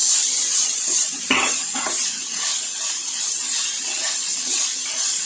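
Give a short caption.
Shredded chicken and onions frying in a nonstick pan: a steady sizzling hiss, with a wooden spatula scraping as it is stirred and two short knocks.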